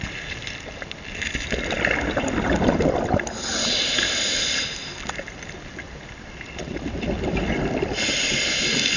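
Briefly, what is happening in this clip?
Scuba diver breathing through a regulator underwater.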